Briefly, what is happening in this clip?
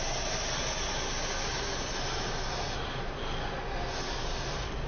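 Foil wrapper of a chocolate Kiss crinkling as it is handled and unwrapped.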